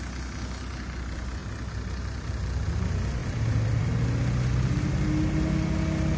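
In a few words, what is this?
diesel engine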